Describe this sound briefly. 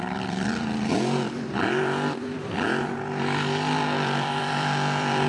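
Supercharged mud truck V8 running at high revs, its pitch dropping and climbing again several times, with stretches held at a steady high note.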